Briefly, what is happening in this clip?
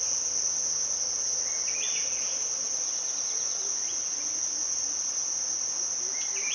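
Forest insects droning in a steady, high-pitched chorus.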